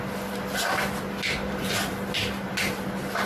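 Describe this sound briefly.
Steel spoon clinking and scraping against a stone mortar in a dozen or so short, irregular strokes, stirring salt into freshly pounded gongura chutney.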